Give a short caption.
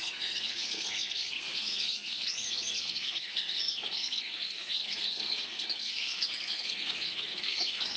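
White domestic canary singing, a long unbroken run of fast, high-pitched trills and warbles.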